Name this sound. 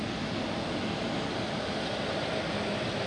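jet airliner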